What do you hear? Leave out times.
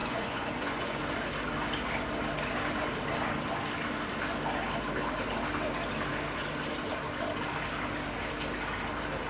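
Steady trickling, running water, with a low steady hum underneath.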